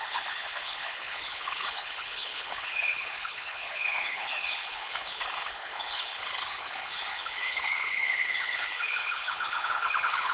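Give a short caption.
Bird calls over a steady high insect-like drone.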